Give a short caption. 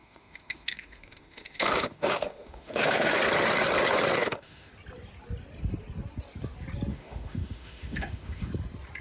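Die-cast toy cars being handled and set down on a stone ledge: small clicks and knocks.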